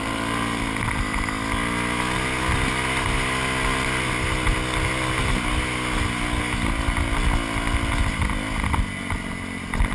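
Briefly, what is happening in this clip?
Yamaha YZ426F dirt bike's four-stroke single-cylinder engine running under load while riding. The revs rise and fall repeatedly with the throttle. It is heard from a helmet-mounted camera.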